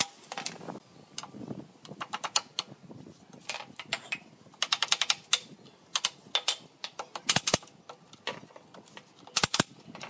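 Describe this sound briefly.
Pneumatic brad nailer firing nails into pine pallet boards: single sharp shots at irregular intervals, some in quick pairs.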